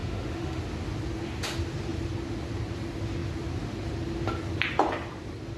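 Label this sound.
pool balls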